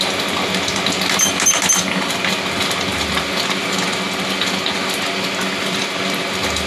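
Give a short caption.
Rice simmering in a pot on a portable induction cooktop: the cooktop hums steadily under bubbling.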